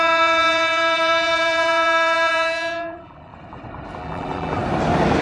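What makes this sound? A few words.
train horn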